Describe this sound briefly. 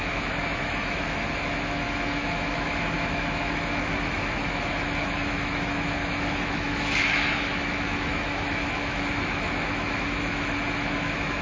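Blanchard 72HD-120 rotary surface grinder running under power, its large chuck table rotating: a steady mechanical hum with a constant low tone.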